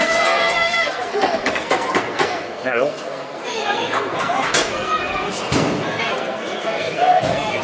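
Crowd of onlookers talking and calling out, many voices overlapping, with several sharp knocks and bangs scattered among them.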